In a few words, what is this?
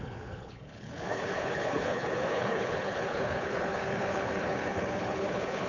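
machine hum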